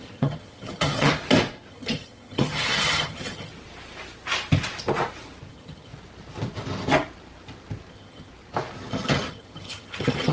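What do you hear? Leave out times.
Cardboard shipping box being opened by hand: irregular knocks, scrapes and rustles as the taped flaps are worked loose and folded back.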